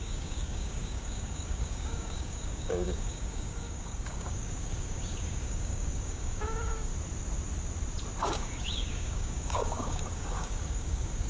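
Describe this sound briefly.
Insects droning steadily at a high pitch.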